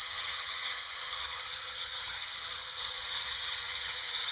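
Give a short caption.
Electric horse body clippers running steadily with a high whine while clipping a horse's leg hair.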